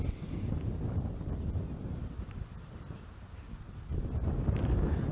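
Wind buffeting the microphone: a low, noisy rumble that grows louder about three and a half seconds in.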